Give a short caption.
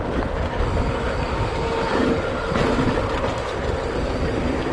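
Wind buffeting the microphone of a bike-mounted camera, with the steady rumble and scattered clicks and rattles of a mountain bike rolling fast over rocky dirt singletrack.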